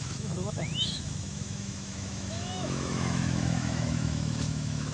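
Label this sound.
engine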